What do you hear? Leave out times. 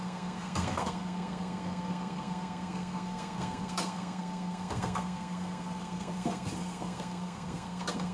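Tram running, heard from inside the passenger cabin: a steady electric hum with rolling noise and occasional sharp knocks.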